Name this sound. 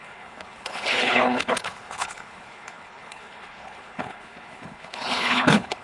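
drill driver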